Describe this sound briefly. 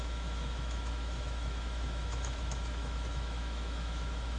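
Typing on a computer keyboard: scattered light key clicks over a steady low hum and hiss.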